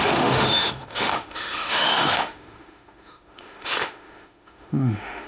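Cordless drill boring a 6 mm hole overhead into an old plaster ceiling, its motor whining up to speed, then a couple of shorter bursts. The bit goes through into an empty void with nothing solid behind the plaster.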